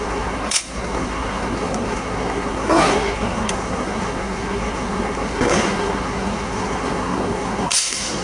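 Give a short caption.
Gunshots echoing in an indoor shooting range over a steady background hum.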